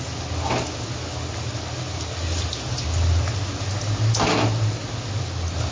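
Chicken pakoras deep-frying in hot oil in a kadai, a steady sizzle with scattered faint crackles over a low hum. A single sharp knock about four and a half seconds in.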